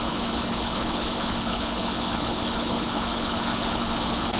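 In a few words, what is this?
hum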